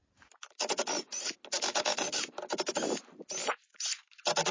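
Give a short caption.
Hard plastic clicks and knocks of a cordless impact wrench and its battery adapter being handled.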